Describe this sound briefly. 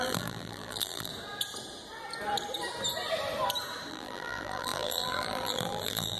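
Live basketball game in a large gym: a ball bouncing on the hardwood floor among scattered shouts from players and spectators, all echoing in the hall.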